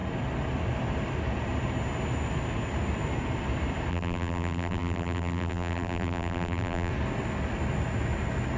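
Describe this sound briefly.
Steady aircraft cabin noise: engine drone and rushing air heard from inside a flying aircraft, with a few faint constant whining tones over a deep rumble.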